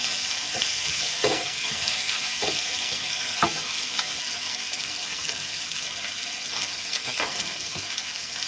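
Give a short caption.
Food sizzling steadily in a frying pan while a wooden spatula stirs it, with scattered taps and scrapes of the spatula on the pan.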